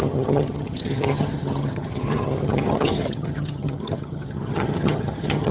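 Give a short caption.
Scattered small knocks, clicks and rustles of a gill net being hauled and cleared of debris aboard a small boat, over a faint steady low hum.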